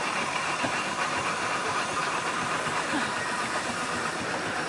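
Robey showman's steam traction engine moving slowly across grass, with a steady hiss of steam.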